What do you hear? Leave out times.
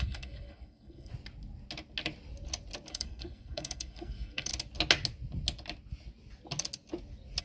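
Irregular small metallic clicks and taps from a small chrome socket wrench turning the clamp bolt on a car battery terminal as it is tightened down.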